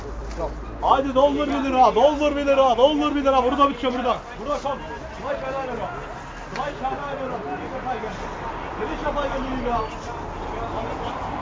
One of busy Turmstraßes most noticeable sounds
Berlin, Germany, 21 September 2011